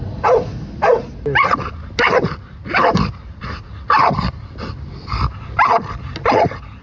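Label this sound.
dog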